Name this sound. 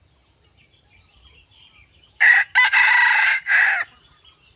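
rooster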